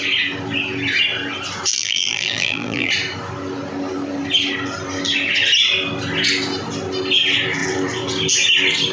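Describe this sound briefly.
A flock of small pet birds chirping continuously, many short high calls overlapping, over a steady low hum.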